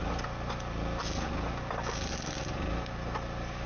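Arc welder crackling in short bursts as the rebar footing cage is tack-welded, with a few sharp metal clicks.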